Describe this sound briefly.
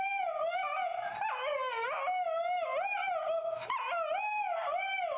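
French bulldog howling: one long, high howl whose pitch wavers up and down over and over, with only a couple of brief breaks.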